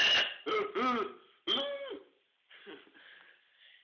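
Domestic cat giving four harsh, complaining meows in quick succession while being held and play-wrestled. The first is the loudest and roughest. Fainter sounds follow near the end.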